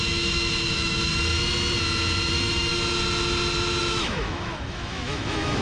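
GEPRC Cinelog 35 FPV cinewhoop's brushless motors and propellers whining at a steady pitch. About four seconds in the throttle is chopped for a dive: the whine drops sharply and the sound quietens. Near the end the pitch climbs again as the throttle comes back up.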